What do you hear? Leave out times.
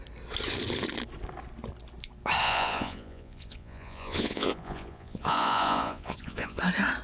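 Close-miked eating of crab ramyeon.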